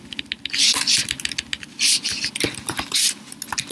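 Computer keyboard being typed on: irregular keystrokes, some in quick runs, with short gaps between.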